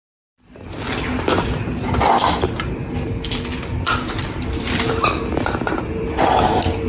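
Horizontal window blinds being tilted open by hand: scattered clicks and slat rattles, with two louder clatters about two and six seconds in, over a faint steady room hum.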